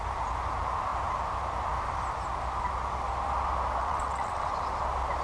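Steady outdoor background noise: an even hiss with a low rumble of wind on the microphone, and a few faint high chirps about two and four seconds in.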